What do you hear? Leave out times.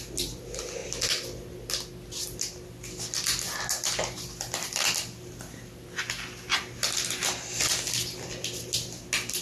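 Foil Pokémon booster pack wrapper crinkling in a child's hands as it is worked open: a scatter of faint, short crackles.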